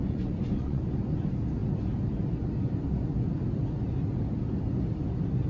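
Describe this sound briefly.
Steady low rumble of cabin noise inside an Airbus A380-800 in flight.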